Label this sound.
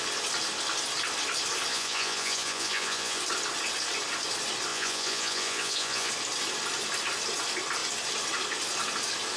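razor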